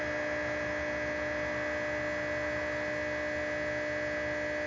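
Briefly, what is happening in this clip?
Steady electrical hum made of several fixed tones over a low hiss, with no distinct events.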